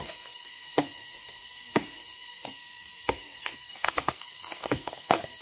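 Outer sheaths being peeled off a fresh bamboo shoot by hand: irregular crisp snaps and tearing crackles, coming quicker from about three and a half seconds in.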